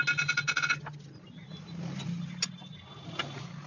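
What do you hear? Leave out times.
Metal clinks and knocks from a cast-iron rotavator gearbox housing being set up by hand in a lathe chuck.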